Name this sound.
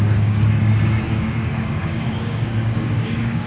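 engine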